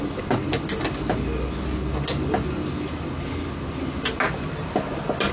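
Light clicks and taps of an airsoft AEG's gearbox parts being handled, as the piston is picked up and fitted back into the open gearbox shell. There are a dozen or so scattered clicks, the sharpest about four and a half seconds in.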